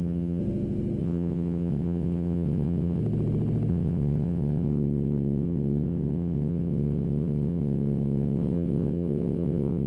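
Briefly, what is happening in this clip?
Vehicle engine heard from inside the cab, run hard at high, fairly steady revs during a competition run.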